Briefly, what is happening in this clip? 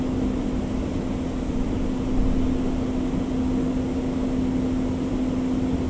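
Inside a Siemens S200 light rail car in motion: steady running noise with a constant hum.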